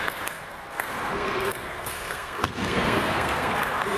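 A table tennis ball clicking sharply against the table and rubber-faced paddles in a series of separate hits, first bounced before a serve and then struck back and forth in a rally.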